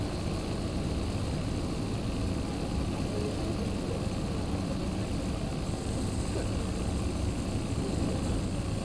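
JR KiHa 40 diesel railcar heard from inside the car while running along the line: a steady diesel engine hum mixed with wheel and rail running noise, at an even level throughout.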